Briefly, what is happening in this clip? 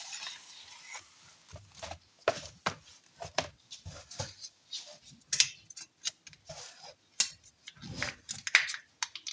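A plastic milk bottle being opened by hand.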